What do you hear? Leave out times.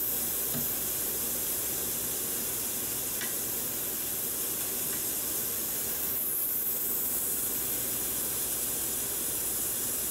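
Butane gas soldering iron hissing steadily while its tip heats solder on a circuit-board pad.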